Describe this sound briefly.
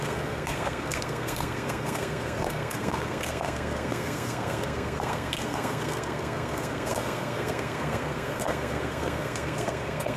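Close-miked chewing and biting of steamed yellow stingray with its soft, chewable cartilage bones: irregular wet mouth clicks and small crunches over a low steady hum.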